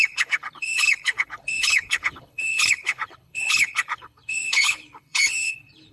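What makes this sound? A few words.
grey francolin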